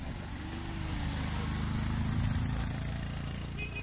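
Motorcycle engine of a Philippine tricycle (motorcycle with sidecar) running close by, growing louder to a peak about two seconds in and then easing off slightly.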